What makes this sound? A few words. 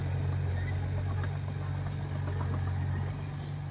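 bulldozer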